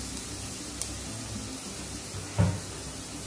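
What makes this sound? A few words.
frying food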